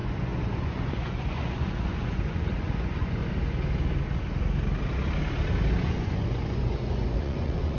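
Mercedes-Benz E-Class Cabriolet's engine running low and steady as the car rolls slowly past and pulls away. It grows gradually louder, with a brief louder moment near the end.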